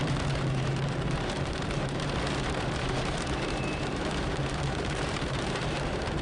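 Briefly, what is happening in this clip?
Rain and wet-road tyre noise over a car's running engine in city traffic, heard from inside the car.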